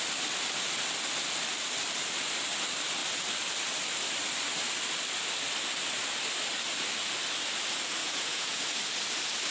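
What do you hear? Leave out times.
A small waterfall's water rushing and splashing down over rock slabs, heard close up as a steady loud rush.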